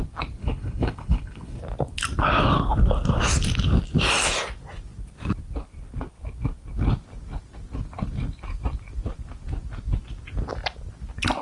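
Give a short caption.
Close-miked chewing of pizza: a steady run of wet mouth clicks and smacks.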